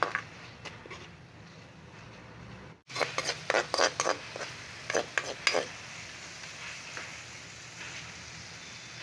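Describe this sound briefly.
Onion-tomato masala sizzling in hot oil in a metal pan while a spatula stirs it, scraping and clicking against the pan again and again.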